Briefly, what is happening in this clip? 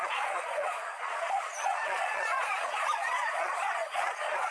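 A pack of boar-hunting dogs barking and yelping together, many voices overlapping without a break.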